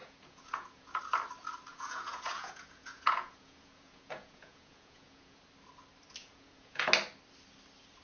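Satin ribbon and its plastic spools being handled on a tabletop: scattered light clicks and taps, a busy stretch of rustling in the first few seconds, and a louder rustle about seven seconds in as ribbon is pulled out.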